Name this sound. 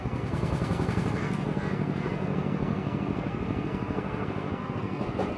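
turboprop aircraft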